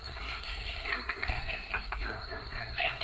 Fuyang Eco Park, Da'an District, Taipei City - Frogs chirping
in the Park, Frogs chirping